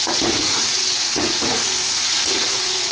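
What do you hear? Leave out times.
Onion-tomato masala with ground spices sizzling in hot oil in a kadai as a spatula stirs and scrapes the pan.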